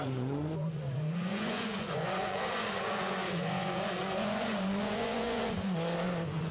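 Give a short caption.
Renault Clio rally car engines revving hard through tight bends, one car after another, with the pitch rising and falling over and over as the drivers lift off and get back on the throttle.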